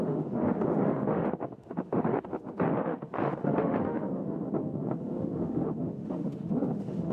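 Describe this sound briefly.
Loud wind noise on a handheld phone's microphone, coming in long gusts with brief quieter gaps.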